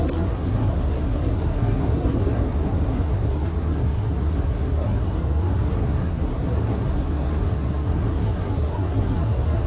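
The 1948 Ercoupe 415-E's four-cylinder Continental O-200 engine and propeller drone steadily in level flight.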